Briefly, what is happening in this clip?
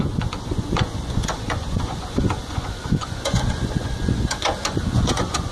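Irregular clicks and light knocks of hands and wires working inside a metal electrical panel, over an uneven low rumble.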